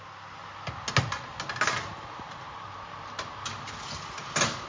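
A metal baking tray slid onto the rack of a hot oven, knocking and scraping against the rack a few times, the loudest knocks about a second in and again near the end. Underneath runs the steady whir of the preheated oven's fan through the open door.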